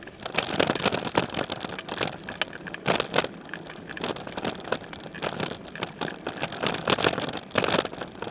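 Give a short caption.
Specialized Stumpjumper mountain bike riding over a dirt singletrack, heard through a camera mounted on its frame: tyres crunching on dirt and the bike rattling over bumps with many sharp knocks.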